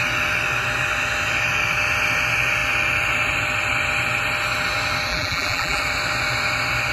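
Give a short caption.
TIG welding arc on a steel pipe coupon hissing steadily as the fill pass is laid in, swelling and easing slightly in level.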